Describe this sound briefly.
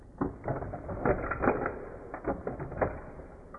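Plastic toy parts clicking and clattering.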